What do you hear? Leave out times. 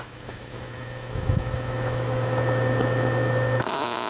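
MIG welder laying plug welds through holes in sheet metal, the arc crackling and buzzing.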